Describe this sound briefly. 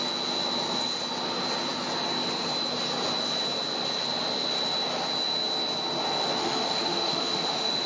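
Monolayer blown film extrusion line running: a steady machine hum from the extruder drive and the air ring's cooling blower, with a constant high whine over it.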